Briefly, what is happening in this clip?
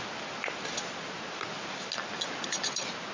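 Sharp taps of a hand tool being struck, most likely an awl or ice pick driven through heavy leather into a log to punch stitching holes.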